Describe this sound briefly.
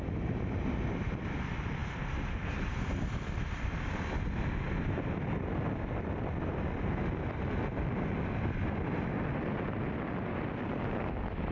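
Steady rushing wind noise on the microphone of a moving motorbike, mixed with the low sound of its engine and tyres on the road.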